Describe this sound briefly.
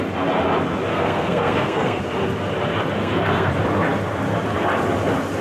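Jet engines of military jets flying overhead: a loud, steady rumble that wavers in level.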